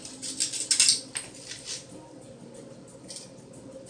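A spoon scooping dry rolled oats out of a cardboard oats canister: a scratchy, rustling scrape loudest about a second in, then a lighter scrape and a small click near the end.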